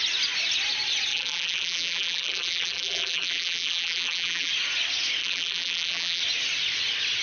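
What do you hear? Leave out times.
A dense, unbroken chorus of many birds chirping at once, high-pitched and steady.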